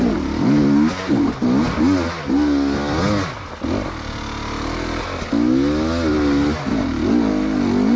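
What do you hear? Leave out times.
Enduro dirt bike engine revving up and down constantly as the throttle is worked over rough ground, with clattering and scraping from the bike.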